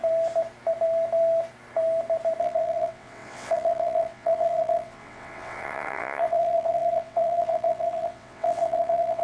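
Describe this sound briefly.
Morse code (CW) from an amateur radio receiver: a single steady beep keyed on and off in a continuous run of dots and dashes over faint band hiss.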